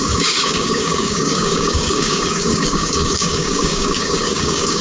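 Lidded pot simmering on a wood-fired clay stove: a faint, steady hiss, with a few soft clicks, the loudest about half a second in.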